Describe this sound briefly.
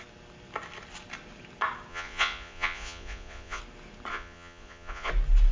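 Scattered metallic clinks and clicks of a hand tool working at the side cover plate of a Farmall Super M's cast-iron engine block, with a few dull bumps in between.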